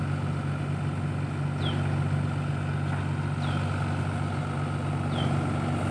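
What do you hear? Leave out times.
XGMA XG822EL excavator's Shanghai diesel engine idling steadily, its low drone unchanging.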